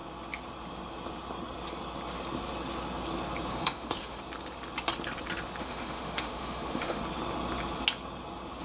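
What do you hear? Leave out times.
Doenjang jjigae (soybean-paste stew) bubbling in a glass pot.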